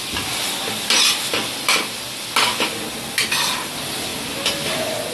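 Mutton chops sizzling in oil on a tawa while a metal spoon stirs them, its edge scraping and knocking against the pan about once a second.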